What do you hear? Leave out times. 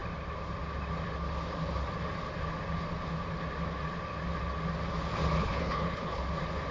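Gotway MSP electric unicycle riding at speed.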